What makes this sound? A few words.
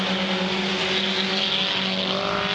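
race car engine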